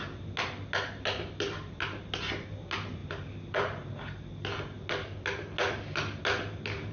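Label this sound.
chopsticks on bowl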